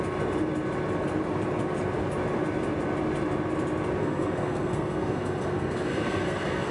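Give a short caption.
Train running along the line, heard from the driver's cab: a steady engine drone over the rumble of wheels on track.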